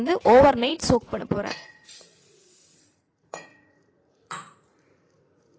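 Uncooked black rice poured from a small steel cup into a steel bowl: a brief rattle of grains, then two sharp ringing clinks of steel on steel about a second apart.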